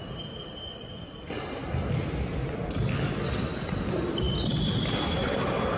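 Badminton play in a sports hall: a few sharp racket hits on the shuttlecock and high squeaks of shoes on the court floor, over a low hubbub of the hall.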